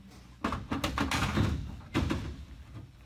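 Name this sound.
car parts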